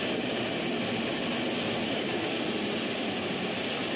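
Metro train passing on the track: a steady rumble of wheels and motors, easing off a little towards the end. The train is an older one of the city's original rolling stock.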